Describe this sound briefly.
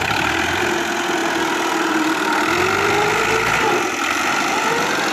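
Fiat 640 tractor's diesel engine working under load as its front blade pushes sand, rising and falling in pitch and loudness over several pushes, with a few short dips.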